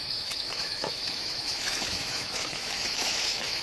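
Footsteps and handling rustle in dry leaf litter, with scattered snaps and clicks of twigs, the sharpest about half a second in. A steady high-pitched insect chorus runs underneath.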